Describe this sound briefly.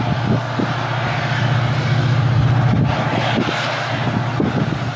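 A WDP4D diesel locomotive's two-stroke EMD 710 engine running with a steady low drone as it hauls a long passenger train.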